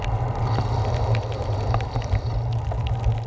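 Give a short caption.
Wind rumble on a handlebar-mounted GoPro Hero 4 while riding a bicycle through heavy rain, with raindrops ticking and spattering on the camera housing and wet-road hiss underneath.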